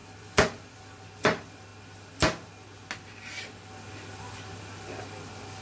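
Chinese cleaver chopping through raw carrot onto a plastic cutting board: three sharp, evenly spaced chops about a second apart, followed by two lighter knocks.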